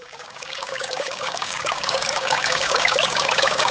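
A faint hiss with fine crackle and a thin steady tone under it, fading in from silence and growing louder.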